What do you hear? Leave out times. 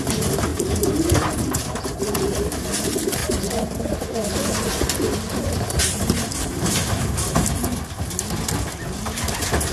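A flock of racing homer pigeons cooing, several birds overlapping in repeated low, wavering coos, with scattered light clicks and taps among them.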